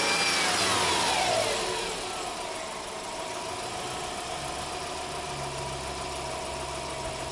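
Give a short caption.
Subaru Impreza 1.5i-S's 1.5-litre flat-four (boxer) engine idling steadily.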